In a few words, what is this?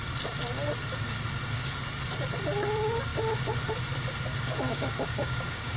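chicken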